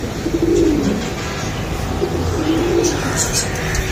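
Domestic pigeons cooing: a series of low, wavering coos that repeat every second or so.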